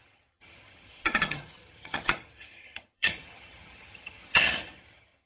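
Metal clanks and clicks from an aluminium pressure cooker as its lid is closed and the whistle weight is fitted onto the vent. There are a few separate knocks, with the sharpest click a little before the end.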